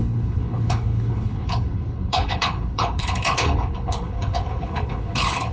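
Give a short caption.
Hand socket ratchet clicking in quick runs as hitch bolts are wound in and tightened, the pawl ticking on each back-stroke.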